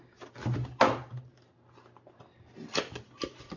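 Pocketknife blade slitting the tape seal on a small cardboard box, then the cardboard flap being pried up and the box handled: a series of short scraping and rustling sounds, the loudest a little over half a second in.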